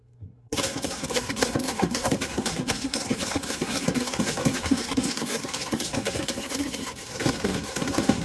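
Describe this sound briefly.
Wire balloon whisk beating batter hard in a stainless steel bowl.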